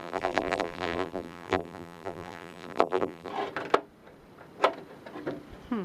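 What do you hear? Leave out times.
Tin snips cutting out the downspout outlet hole in a rain gutter, nearly finished: irregular sharp snips as the blades close on the gutter sheet, with short pauses between cuts.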